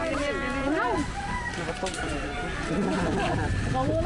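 A rooster crowing once, a single call lasting about a second near the start.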